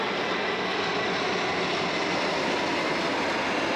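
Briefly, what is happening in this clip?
Airbus A380 airliner flying low overhead on approach with its landing gear down, its four jet engines making a loud, steady rushing drone with a faint whine.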